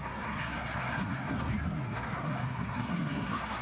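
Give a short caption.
Komatsu D41PX crawler bulldozer's diesel engine running steadily as the blade pushes a pile of crushed stone and soil, with scattered knocks and clanks from the machine.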